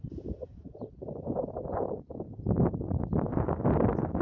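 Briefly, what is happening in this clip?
Wind buffeting the microphone of a camera filming from a moving car, with road rumble underneath.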